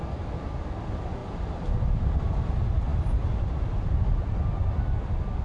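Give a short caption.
A car driving.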